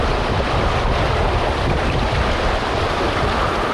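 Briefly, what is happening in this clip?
Rushing, churning water of a boat chute beside a river weir, heard from a kayak running down it, with wind buffeting the microphone.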